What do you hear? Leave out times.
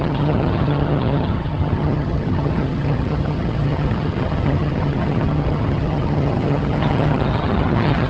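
Loud, steady wind buffeting the microphone on a vehicle moving at road speed.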